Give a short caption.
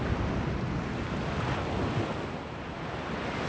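Small waves breaking on a sandy beach, the surf's hiss swelling and easing in slow surges, with wind rumbling on the microphone underneath.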